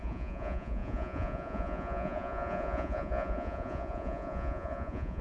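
Steam locomotive's chime whistle: a short toot, then a long steady blast of about four and a half seconds, over the continuous rumble of the moving train.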